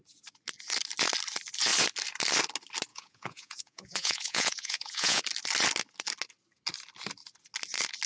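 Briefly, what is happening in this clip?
Sports card packs being torn open, with foil wrappers crinkling and cards being handled in repeated bursts.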